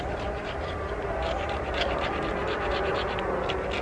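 The spine of a knife scraped repeatedly down a piece of fatwood, a quick run of rasping strokes that takes off fine resin dust and thin shavings for tinder.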